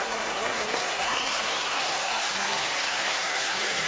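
Studio audience applauding, with scattered cheers, at a magic trick's reveal; the applause starts sharply just before and holds steady throughout.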